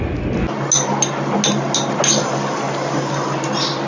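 A string of light clinks and taps of dishes and cutlery, over faint room noise.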